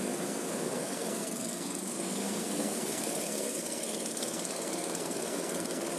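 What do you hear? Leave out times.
Small go-kart engines running as several karts lap the track, the sound swelling and easing as they come past and move away.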